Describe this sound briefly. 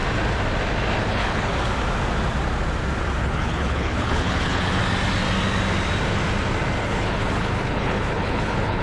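Steady engine and road noise from riding along a city street in light traffic.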